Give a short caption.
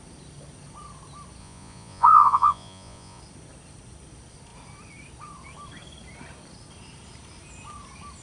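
Zebra dove (perkutut) calling.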